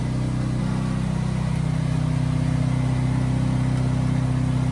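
Seamless gutter machine running with a steady low hum as it roll-forms flat aluminium sheet into a continuous length of rain gutter.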